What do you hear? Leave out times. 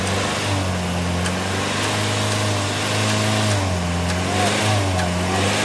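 Jeep CJ7's engine running under load while crawling off-road through thick brush, a steady low drone with the revs rising and falling unevenly.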